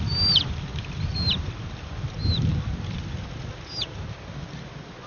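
A bird chirping: about six short, high chirps spread over several seconds, several ending in a quick hook in pitch, over a low rumbling noise.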